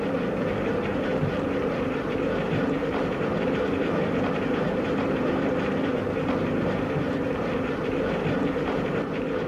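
Home-built gyroscopic 'anti-gravity' machine running: a steady mechanical whirring hum with a fast rattle over it.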